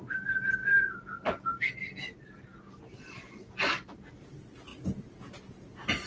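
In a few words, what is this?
whistling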